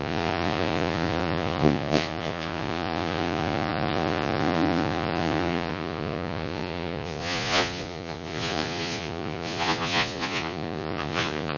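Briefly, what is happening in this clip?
Plastic bags and packaging crinkling and rustling as gloved hands dig through trash in a dumpster, in two spells of louder crackling early and late, with scattered knocks. A steady low hum runs underneath.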